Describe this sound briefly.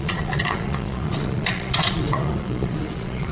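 Light metallic clinks and taps, scattered irregularly: a steel combination spanner and bracket nuts knocking against the steel mounting bracket and pressed-steel shell of a new vacuum brake booster as the bracket nuts are fitted and tightened by hand.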